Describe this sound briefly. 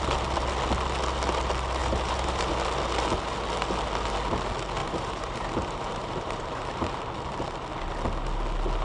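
Rain falling on a car's windshield and roof while driving, heard from inside the cabin, over a steady low hum of the engine and tyres on the wet road.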